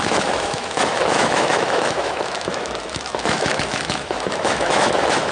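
Ground firework fountain spraying sparks: a continuous crackling hiss with many small pops.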